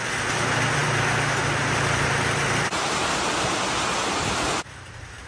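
Heavy rain pouring down steadily, which cuts off abruptly about four and a half seconds in, leaving a much quieter hiss.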